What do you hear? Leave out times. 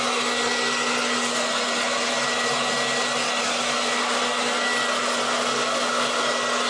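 Handheld hair dryer running steadily, blowing air through long wet hair: an even rush of air over a steady low motor hum.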